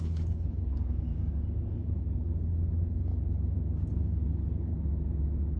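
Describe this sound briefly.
2009 Dodge Challenger SRT-8's 6.1-litre HEMI V8 heard from inside the cabin.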